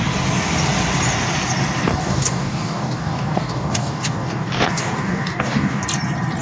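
Steady low hum inside a car's cabin, with scattered light clicks and a slightly louder tap about four and a half seconds in.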